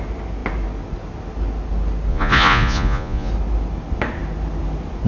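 Chalk on a chalkboard: a few light taps and one louder scratchy stroke about two seconds in, as lines and symbols are drawn.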